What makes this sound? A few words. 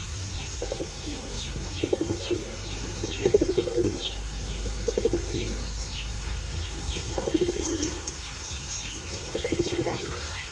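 birds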